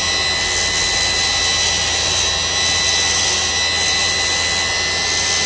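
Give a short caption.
Parkside double bench grinder motor running steadily with a high whine, driving its flexible drive shaft; a high grinding hiss comes and goes several times as the shaft's small bit is pressed against a small workpiece.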